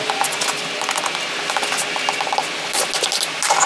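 Plastic glue spreader scraping and ticking across a glue-covered pine 2x4, with light, irregular clicks. About three seconds in come several sharp knocks as the spreader is laid on the bench and the boards are handled and knocked together.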